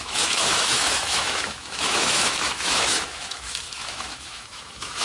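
Rustling and crinkling of tent fabric being unfolded and handled, in irregular bursts that die down for a couple of seconds past the middle, with a short burst near the end.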